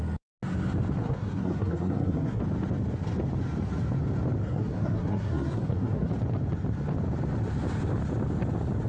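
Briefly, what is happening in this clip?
Wind rushing over the microphone and road noise from a moving vehicle, heard at its window.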